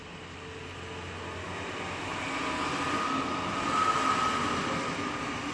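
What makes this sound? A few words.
train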